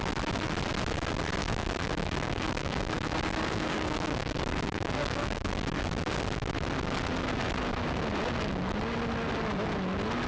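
Heavy wind buffeting on an onboard microphone at speed on a 2007 Suzuki GSX-R600 motorcycle, loud and distorted throughout. The inline-four engine's note sits faintly beneath it and dips twice near the end.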